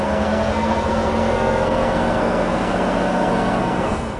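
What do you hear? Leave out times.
Heavy-duty Volvo 780 diesel truck running under way, heard from inside the cab, its engine pitch rising and falling.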